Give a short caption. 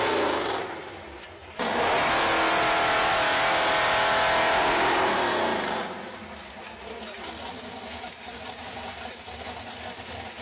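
V8 car engine driving a giant chainsaw, running at lower speed.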